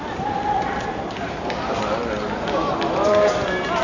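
Men's voices calling and talking across an outdoor football pitch, with a single knock of the ball being kicked.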